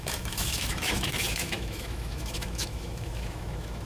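Vertical window blinds clattering as they are pushed aside, a quick run of light clicks and rattles in the first two seconds, the loudest about a second in.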